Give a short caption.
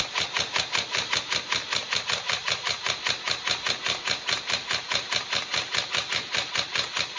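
Tokyo Marui 416 NGRS airsoft electric rifle, fitted with a Warhead high-speed motor, firing one long, unbroken automatic string.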